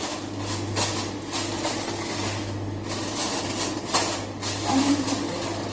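Aluminium foil crinkling as it is pressed and folded around the rim of a pot, in a string of short rustling bursts that stop about five and a half seconds in. A steady low hum runs underneath.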